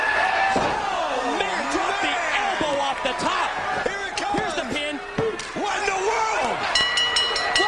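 A single heavy slam on the wrestling ring about half a second in: a wrestler's body landing from the top rope onto the ring. It is followed by a crowd of fans shouting and yelling.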